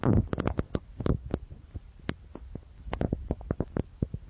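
Handling noise from a camera being carried with its lens covered: an irregular run of sharp clicks and knocks against the microphone, with heavier thumps about a second and one and a half seconds in.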